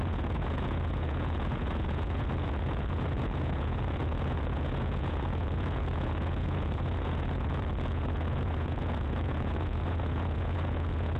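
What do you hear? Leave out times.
Eurostar microlight's engine and propeller running steadily in flight, heard from the cockpit as a loud, even drone under a rush of air noise.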